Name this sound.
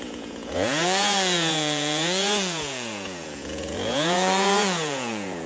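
chainsaw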